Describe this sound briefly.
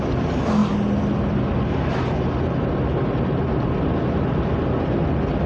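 Steady road and wind noise inside a moving car, with a low engine hum underneath.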